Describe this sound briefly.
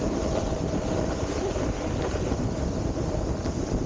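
Wind buffeting the microphone while a snowboard slides over groomed corduroy snow, giving a steady, rushing low rumble.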